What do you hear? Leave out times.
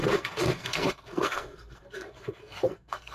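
Crumpled brown kraft packing paper rustling and crinkling as a hand digs through it in a cardboard shipping box and pulls it out.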